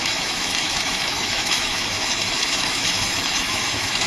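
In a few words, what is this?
sizzling pot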